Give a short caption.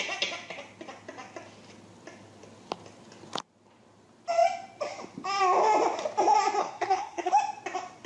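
A baby's belly laughter in long runs of quick, repeated laughs.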